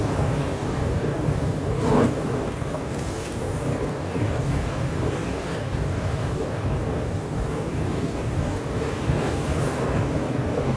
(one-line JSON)
{"title": "Russia, The White Sea - The White Sea, Cape of Sharapov", "date": "2012-06-17 16:30:00", "description": "The White Sea, Cape of Sharapov. The recording was made during a trip to shore the White Sea.\nЗапись сделана во время путешествия по берегу Белого моря. Мыс Шарапов.\nRecorded on Zoom H4n", "latitude": "66.23", "longitude": "34.09", "timezone": "Europe/Moscow"}